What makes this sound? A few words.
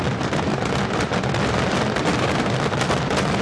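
fireworks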